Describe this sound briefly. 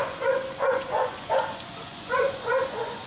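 Litter of staghound puppies, almost seven weeks old, yipping and barking excitedly in play, in quick runs of short high calls.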